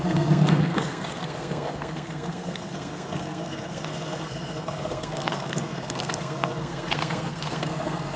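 Oldsmobile Cutlass's bored Chevy 355 small-block V8 running, louder for a moment about half a second in as the car rolls, then idling steadily after a burnout.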